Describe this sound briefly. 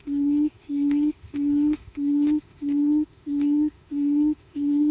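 Buttonquail call played on a loop as a trap lure.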